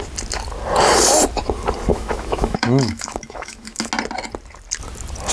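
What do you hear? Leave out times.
Close-miked eating sounds of fried chicken and carbonara pasta.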